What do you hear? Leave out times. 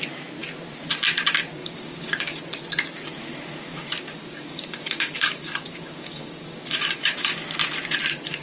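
Papillon eating dry kibble from a Nina Ottosson Dog Tornado plastic puzzle feeder: crunching and nosing the kibble out, with sharp clicks of kibble and plastic tiers knocking.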